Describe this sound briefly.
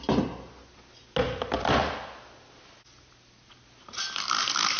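Metal lantern parts being handled: a light ringing tink.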